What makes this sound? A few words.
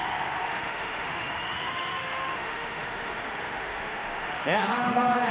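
applause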